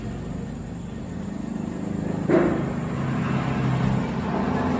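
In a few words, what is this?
engine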